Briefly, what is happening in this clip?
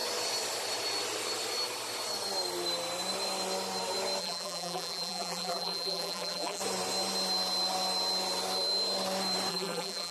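Bissell PowerForce Helix upright vacuum cleaner running with a steady high motor whine while pushed over carpet.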